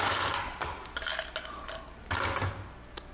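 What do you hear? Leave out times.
Ice cubes scooped with a metal spoon from an ice bucket and clinking into a glass.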